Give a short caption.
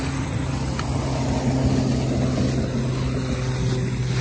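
Steady low mechanical drone, like an engine or motor running at a constant speed.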